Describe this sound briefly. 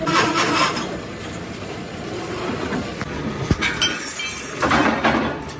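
Metal clanking and scraping from work at a metal lathe as a steel bar is handled against it.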